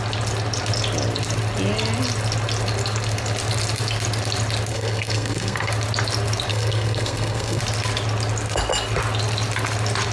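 Lumpia (spring rolls) sizzling steadily as they fry in oil in a pan, over a steady low hum. A couple of sharp knocks about eight and a half seconds in.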